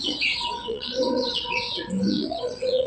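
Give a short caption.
Many small birds chirping in a steady chatter of short, quick, falling chirps.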